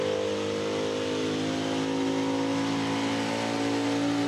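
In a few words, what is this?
truck engine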